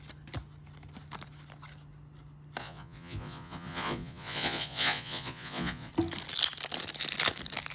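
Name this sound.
card pack wrapper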